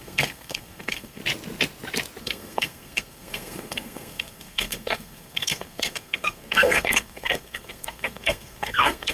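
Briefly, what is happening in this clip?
Newborn sphynx kitten suckling at a baby bottle's rubber nipple.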